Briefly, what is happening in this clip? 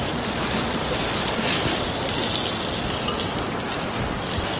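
Meat sizzling in an aluminium pot over an open wood fire: a steady hiss with faint small crackles.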